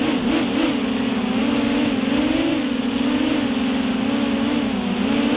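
Electric motors and propellers of a 6-inch FPV quadcopter whining. The pitch wavers up and down constantly as the throttle changes, over a steady rush of air across the onboard camera.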